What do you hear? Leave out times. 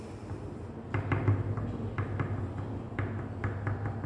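Crayon being rubbed in quick back-and-forth strokes on paper lying on a wooden desk.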